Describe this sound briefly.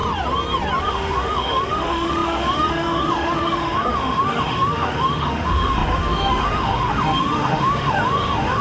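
Ambulance siren in a fast yelp.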